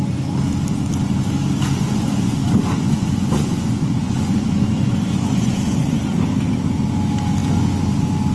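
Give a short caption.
LiuGong crawler excavator's diesel engine running steadily under load while it digs, with scattered clanks and scrapes from the bucket working soil and brush.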